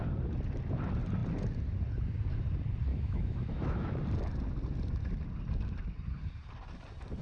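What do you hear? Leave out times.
Wind buffeting a helmet-mounted action camera, with tyres rumbling over a dirt trail and the downhill mountain bike rattling at speed.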